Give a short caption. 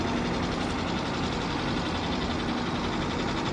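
Steady low engine rumble with a faint hum, with no speech.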